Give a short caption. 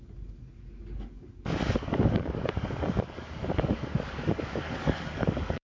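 Low rumble of a moving passenger ropeway cabin with wind on the microphone.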